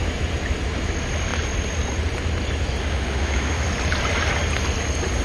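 Calm sea water lapping softly on a pebble beach, over a steady low rumble, with a single click right at the start.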